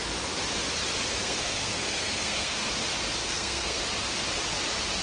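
Man-made waterfall pouring down artificial rockwork and splashing into a pool: a steady, even rush of falling water, heard close.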